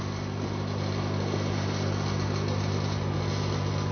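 Steady mechanical hum of aquarium air pumps running, under the even hiss of water bubbling from the airline tubes in the tanks.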